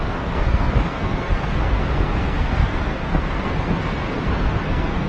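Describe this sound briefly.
Wind blowing through forest trees.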